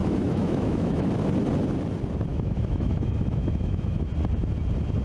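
Wind tunnel running: a steady low rumble of rushing air.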